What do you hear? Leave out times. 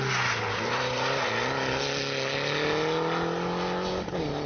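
Rally car engines revving hard as the cars pass one after another, the pitch climbing and falling over and over through gear changes and lifts for corners.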